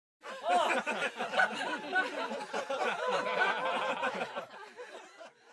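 Several voices laughing and chuckling together, cutting in abruptly about half a second in out of dead silence and trailing off over the last second.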